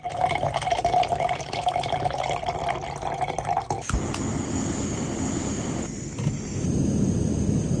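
Water poured with a gurgle, then a sharp click about four seconds in and an MSR gas canister stove burning with a steady hiss.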